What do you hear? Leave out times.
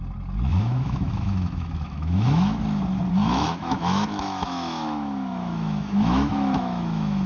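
1999 C5 Chevrolet Corvette's LS1 V8 revved through its exhaust while parked: several sharp throttle blips that rise and fall back.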